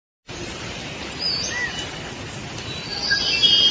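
Birds chirping over a steady hiss of outdoor ambience, starting about half a second in. The calls are short chirps and brief pitch glides, with a cluster of them near the end.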